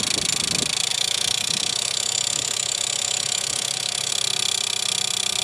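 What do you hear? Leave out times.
Wintex MCL3 automatic soil sampler running steadily on its small engine.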